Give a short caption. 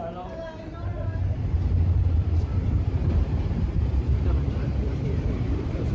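Outdoor town-street background noise.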